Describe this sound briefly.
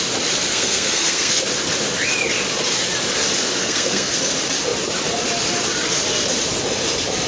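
A goods train of empty container flat wagons rolling past on the adjacent track, wheels clattering steadily over the rails.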